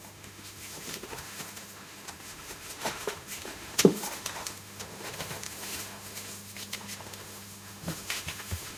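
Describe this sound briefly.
Border terrier puppies moving about on newspaper.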